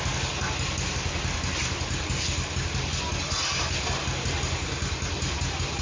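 Steady low engine rumble of street traffic, with a brief hissing swell a little under three and a half seconds in.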